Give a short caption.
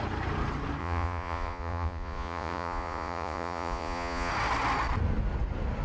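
Military armoured patrol vehicles and trucks on the move in a convoy.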